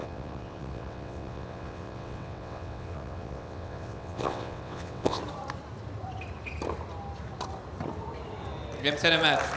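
Tennis rally: sharp racquet-on-ball hits roughly a second apart, beginning about halfway through over a low murmur of crowd voices. A loud burst of voices comes near the end.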